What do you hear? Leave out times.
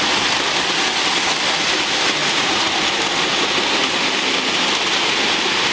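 Model trains running on the layout's track: a steady whirring hiss of small wheels and motors on the rails, without a break.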